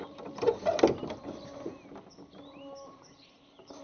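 Knocks and clicks of the pigeon loft's wooden door being shut and fastened, packed into the first second or so. After that, small birds chirp faintly.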